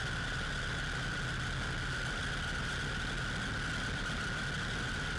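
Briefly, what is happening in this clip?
Indian 101 Scout's V-twin side-valve engine running at a steady road speed, loud and unbroken. It is heard close up under heavy wind noise, with a steady high whine over the low rumble.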